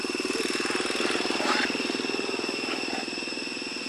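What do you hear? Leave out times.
A steady low engine-like hum with a fast, even pulse, as of a motor idling, under a continuous high-pitched buzzing drone.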